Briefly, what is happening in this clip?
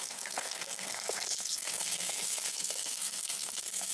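Small spice-coated fish frying in hot oil in a kadai, a loud sizzle full of spattering crackles.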